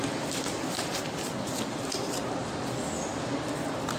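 Steady classroom room noise with a handful of short, sharp clicks and taps, the loudest about two seconds in.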